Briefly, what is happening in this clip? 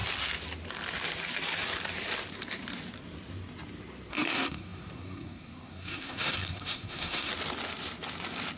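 Black plastic polybag crinkling and tearing as it is peeled away from an adenium's soil-packed root ball.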